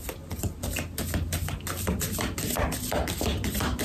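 Tarot cards being shuffled by hand: a rapid run of soft card flicks and taps that grows busier and louder about halfway through.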